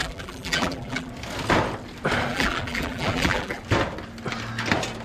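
Sheet-metal panels of a heat pump cabinet clanking and scraping as they are handled and pulled apart, with irregular sharp knocks throughout.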